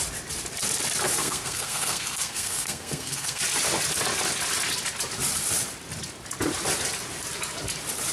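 Paper and plastic shopping bags rustling and crinkling as they are carried in and handled, in irregular bursts.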